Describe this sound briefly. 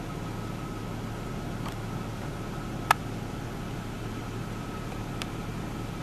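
Steady hiss and low hum.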